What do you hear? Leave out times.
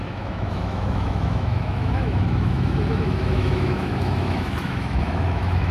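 Several school bus engines running hard as the buses race round the track, a low drone whose pitch shifts up and down, with people's voices talking over it.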